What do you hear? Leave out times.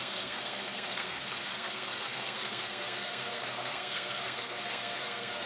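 Kitchen tap water running in a steady rush while sliced onions are rinsed by hand in a metal colander.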